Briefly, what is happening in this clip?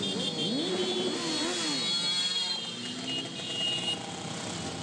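A stream of motorcycles riding past one after another, their engines revving and rising and falling in pitch as each bike goes by.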